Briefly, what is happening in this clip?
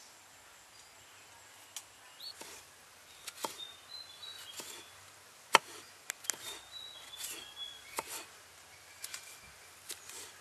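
Kitchen knife cutting a carrot on a wooden chopping board: irregular sharp taps as the blade goes through and strikes the board.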